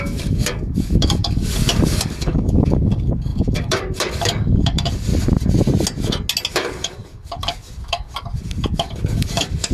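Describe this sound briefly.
Tools working on a rusted exhaust clamp nut under a car: many irregular metallic clicks and knocks over a steady low rumble.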